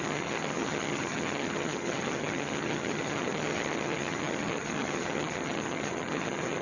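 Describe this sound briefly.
Water rushing out of an opened dam spillway, a loud, steady rush of falling floodwater with no let-up.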